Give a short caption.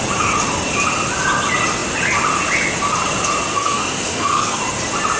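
Tropical forest ambience.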